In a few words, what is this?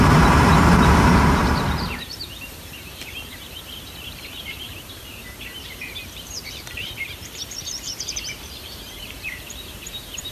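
songbird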